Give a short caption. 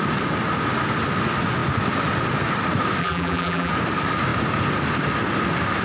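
Rain-swollen river in flash flood, its muddy torrent rushing and churning in a steady, loud wash of water noise.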